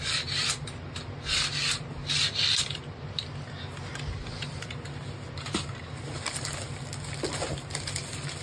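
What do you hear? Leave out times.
Hands handling Beyblade parts: rubbing and scraping with a few sharp clicks.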